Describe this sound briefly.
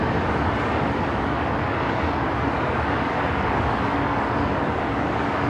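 Jet airliner engines during climb-out after takeoff: a steady, loud rumble with a held tone.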